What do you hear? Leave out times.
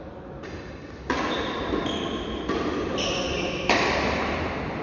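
Badminton rally.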